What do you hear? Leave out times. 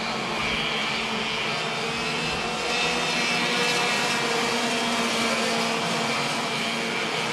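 Two-stroke racing kart engines whining on track, their pitch rising and falling as they accelerate and ease off.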